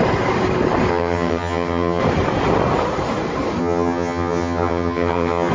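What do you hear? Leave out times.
Freight train of empty flat wagons rolling past, the wheels rumbling and clattering over the rail joints in a continuous run.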